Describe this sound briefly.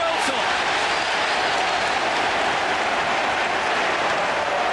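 Football stadium crowd cheering after a goal, a loud steady wall of voices and applause.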